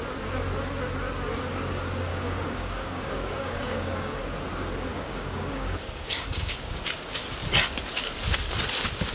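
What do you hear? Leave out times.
A swarm of bees humming steadily at their nest in an earthen mound.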